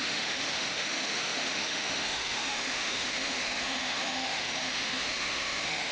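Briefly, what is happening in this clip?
Large band sawmill running steadily with its blade ripping lengthwise through a thick slab of old teak.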